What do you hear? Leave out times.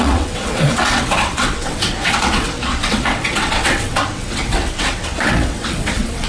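Kittens' claws scratching and scrabbling on a sisal-rope scratching post as they climb it, with bumps against the cat tree.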